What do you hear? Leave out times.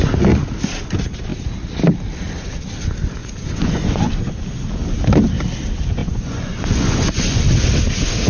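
Wind buffeting the microphone as a low, uneven rumble, with rustling of clothing and scattered knocks and clicks from handling gear in a small boat.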